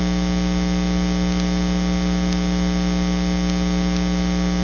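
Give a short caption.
Steady electrical mains hum with a faint static hiss and a few faint clicks, unchanging throughout: the background noise of a blank stretch of a videotape transfer.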